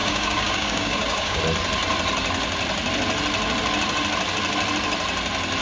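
Jack JK-20U63 industrial zigzag sewing machine running at a steady speed, stitching zigzag, with a fast, even rattle of needle strokes.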